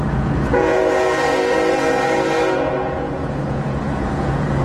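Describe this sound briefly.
Union Pacific diesel locomotive horn sounding the grade-crossing signal, long, long, short, long, over the steady rumble of the passing freight train's diesel engines.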